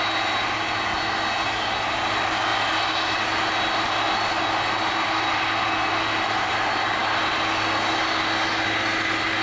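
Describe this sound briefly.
Boeing 747-400's four jet engines at takeoff thrust.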